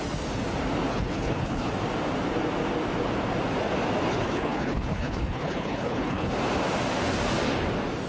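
Steady rushing of ocean waves and wind, swelling slightly near the end.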